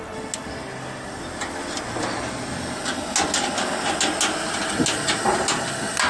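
Camp cooking gear being handled over a steady high hiss: a sharp click about half a second in, then a run of sharp metallic clinks and knocks through the second half.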